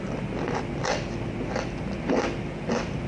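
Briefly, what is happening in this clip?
Chewing and crunching of a Kit Kat ice cream cone's wafer cone: a string of small crisp crunches.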